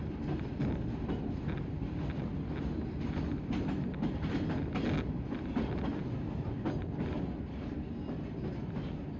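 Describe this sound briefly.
Freight train passing close by: a steady rumble of steel wheels with rapid, irregular clacks as the wagons roll over the rail joints.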